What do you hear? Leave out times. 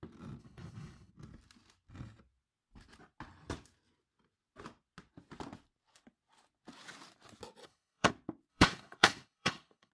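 Cardboard box being handled and torn into: irregular crinkling, rustling and tearing of thin card.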